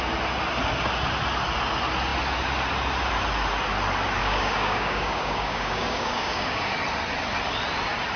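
Street traffic with a steady low rumble from a city bus and cars driving past. It eases off slightly in the second half.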